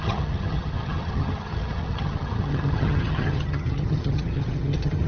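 Steady low wind rumble on the microphone during a bicycle ride, with scattered sharp clicks and ticks.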